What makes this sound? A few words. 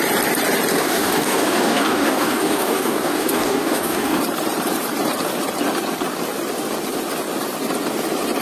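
toy trucks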